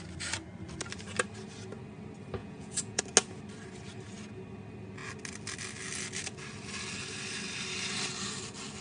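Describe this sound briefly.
Crinkling and crackling of a plastic sponge-pack wrapper being handled.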